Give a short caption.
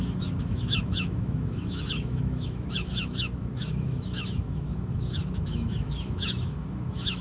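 House sparrows chirping.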